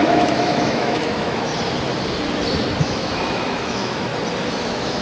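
A held sung note fades out about a second in, leaving the steady murmur of a large, reverberant church hall with a few faint high chirps and one small tick about three seconds in.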